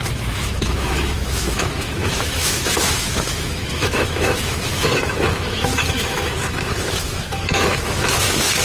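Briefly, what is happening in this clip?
A hand hoe chopping and scraping into soil around cassava roots: irregular sharp knocks of the blade.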